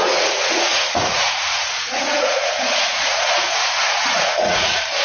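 Hand eraser wiped back and forth across a whiteboard, a dry rubbing hiss in repeated strokes as the writing is cleared off.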